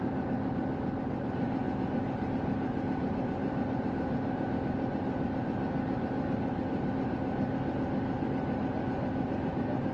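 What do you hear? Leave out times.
Diesel train idling while standing still: a steady engine hum with a constant drone of several fixed tones and no wheel clatter.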